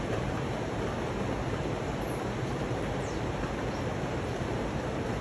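Steady rain falling on dense tropical forest, mixed with the rush of a rocky river, an even hiss. A few faint high chirps sound above it.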